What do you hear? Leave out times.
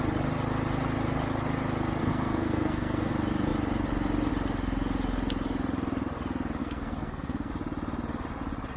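Snezhny Region SR-21 motorized all-terrain vehicle's engine running under way at a steady speed.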